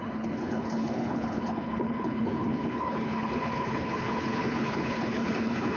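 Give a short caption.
A passenger train headed by a WAP-7 electric locomotive arrives and runs past on the adjacent track: a steady rolling din of locomotive and coaches with a steady whine over it.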